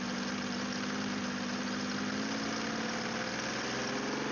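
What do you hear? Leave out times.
Mercedes OM603 3.0-litre straight-six turbodiesel revved by hand at the injection pump lever: it climbs to high revs and holds there, is blipped up and down a few times.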